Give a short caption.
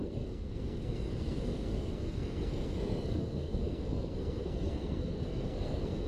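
Car driving at road speed: a steady, dense low rumble of tyre and wind noise.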